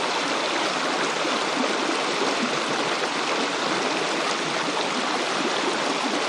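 Shallow river water rushing steadily over stones in a riffle.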